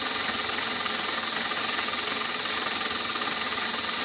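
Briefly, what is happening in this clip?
CNC milling machine spindle running with a small end mill cutting a clear plastic block, a finishing pass cleaning up the rough cut. A steady high whine over an even hiss, unchanged throughout.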